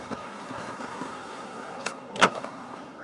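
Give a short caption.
Skateboard wheels rolling on smooth concrete, broken by several sharp clacks as the board is popped and lands during tricks into manuals.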